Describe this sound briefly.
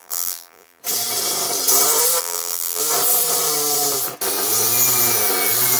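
Reciprocating saw cutting a groove through a steel bushing sleeve in a car's rear subframe: a few short bursts of the saw.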